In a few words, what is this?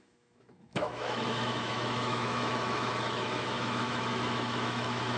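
metal lathe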